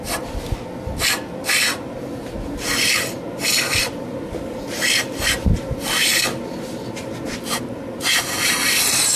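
Hand plane shaving the edge of a curly pecan slab: a series of pushed strokes, about eight, each a short hiss of the blade cutting, the last one longer near the end.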